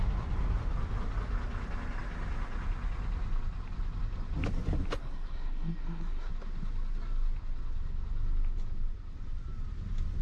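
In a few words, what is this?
car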